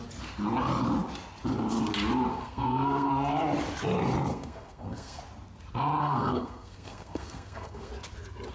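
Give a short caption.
Great Danes growling in play while tugging at a plush toy: a string of short growls in bursts.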